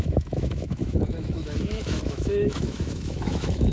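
Indistinct voices in short snatches over a steady low rumble of wind on the microphone, with a couple of knocks as grocery bags are handled in a car boot.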